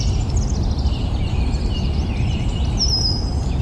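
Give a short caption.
Birds chirping in short repeated calls, some rising and some falling, over a steady low rumble of background noise.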